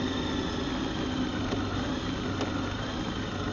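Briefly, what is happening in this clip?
Honda Gold Wing touring motorcycle cruising at a steady speed: the engine runs under a constant rumble of road and wind, its pitch drifting gently up and down.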